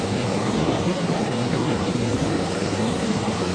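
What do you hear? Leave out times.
Horseshoe Falls at Niagara: the steady, unbroken rush of the falling water, a deep, even noise without let-up.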